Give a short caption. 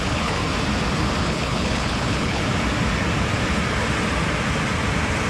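Steady loud rushing roar of air and engine noise inside an airliner cabin whose oxygen masks have dropped, the sign of a loss of cabin pressure.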